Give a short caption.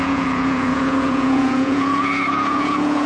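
A car doing a burnout: the engine is held at high revs at a nearly steady pitch while the spinning rear tyres squeal against the pavement.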